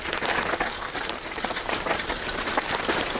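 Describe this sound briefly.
Downhill mountain bike rolling fast over a rocky trail, picked up by a handlebar-mounted camera: a continuous dense rattle and clatter of tyres on loose stones and the bike's chain and frame.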